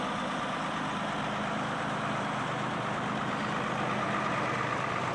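1970 International Harvester 1456 tractor's six-cylinder turbo diesel engine idling steadily.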